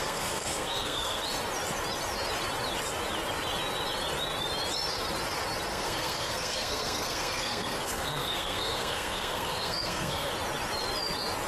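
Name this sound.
bird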